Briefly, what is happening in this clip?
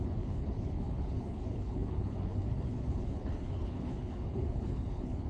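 Steady low rumble of demolition-site machinery and street traffic, muffled through window glass, with no distinct impacts.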